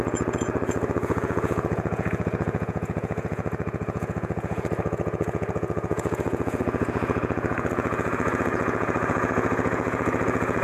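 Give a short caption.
CFMOTO 500 quad's single-cylinder four-stroke engine idling steadily.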